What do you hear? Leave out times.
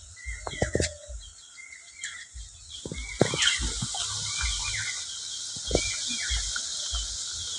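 Breaded vegetable chops deep-frying in a karahi of hot oil.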